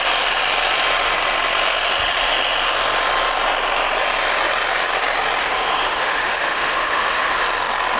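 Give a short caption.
Huter hedge trimmer running steadily as its reciprocating blades shear through thuja foliage, shaping the tree's top.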